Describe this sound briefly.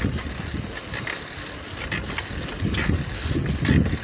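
A bicycle being ridden along a concrete lane.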